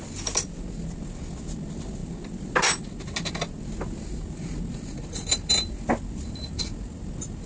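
Metal clinks and knocks from a motorcycle front fork tube and its parts being handled on a workbench: one sharp metallic clink about three seconds in, with a few lighter clicks around it.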